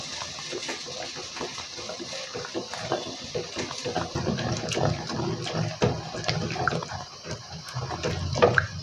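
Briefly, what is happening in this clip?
Wooden masher churning and mashing cooked greens and dal in water in a clay pot: a steady sloshing and squelching, with frequent light knocks of the masher against the pot.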